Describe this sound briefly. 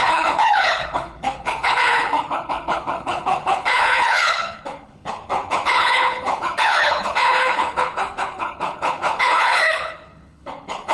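Fighting cocks crowing again and again, call after call, with clucking between the crows.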